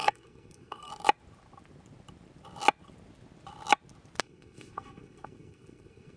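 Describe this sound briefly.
Knife cutting carrot into rounds on a wooden cutting board: sharp knocks of the blade striking the board.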